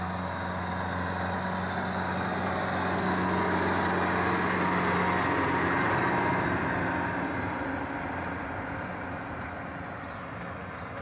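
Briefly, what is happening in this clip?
Kubota M6040 SU tractor's four-cylinder diesel engine running steadily while pulling a rotary tiller through dry paddy soil.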